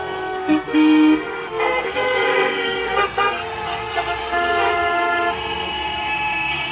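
Many car horns honking at once, overlapping steady blasts at different pitches with no break between them, and one louder, lower blast about half a second in.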